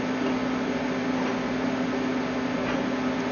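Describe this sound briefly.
Steady hum of a running electric motor and fan, one low tone with fainter higher tones over it, unchanging throughout.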